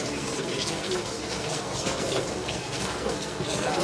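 Sliced onions frying in hot oil in a pan, a steady crackling sizzle.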